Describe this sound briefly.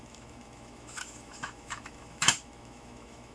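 Light plastic clicks and taps from handling a toy eyeshadow palette and its applicator, scattered and irregular.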